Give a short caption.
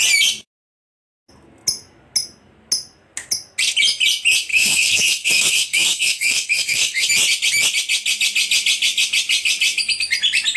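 A lovebird gives a couple of short shrill calls and a few clicks.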